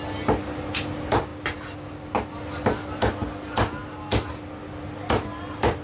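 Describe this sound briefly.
Heavy Chinese cleaver chopping roast chicken and char siu on a thick round wooden chopping block. It makes sharp, irregular chops, some single and some in quick runs of several.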